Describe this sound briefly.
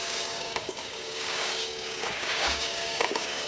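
Motorised pop-up cat toy running: a steady whir from its small motor and gears inside the plastic dome.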